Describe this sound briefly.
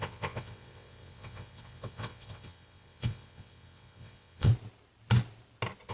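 LEGO Technic plastic parts (liftarms, axles and long beams) clicking and tapping against each other as they are handled and fitted together.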